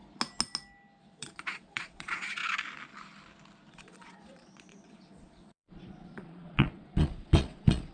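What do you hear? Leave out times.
Stone pestle pounding boiled jackfruit seeds in a stone mortar.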